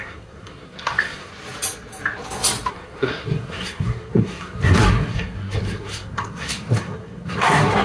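Household handling noises: scattered light clicks and knocks, with a louder thump about four and a half seconds in and another clatter near the end.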